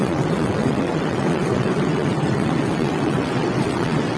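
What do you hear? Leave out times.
Fast, silty mountain river rushing steadily over rocks, an even wash of water noise.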